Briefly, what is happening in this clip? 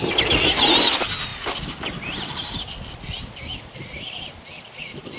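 Traxxas Bigfoot RC monster truck's electric motor and drivetrain whining in repeated surges, rising and falling in pitch as the truck speeds up and slows, with the noise of the tyres running over dirt and grass.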